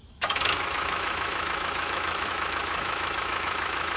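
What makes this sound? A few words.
toy tractor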